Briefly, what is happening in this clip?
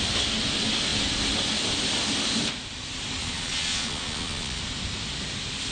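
Car-wash pressure-washer wand spraying a jet of water onto a bass boat.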